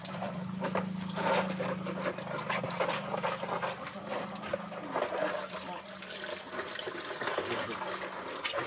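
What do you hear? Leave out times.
Water splashing and trickling on a wet concrete floor during hand washing, with scattered knocks and scrapes.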